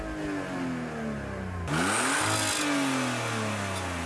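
Car engine free-revving in park: the revs fall away after a blip, climb sharply again about two seconds in, then sink slowly back down.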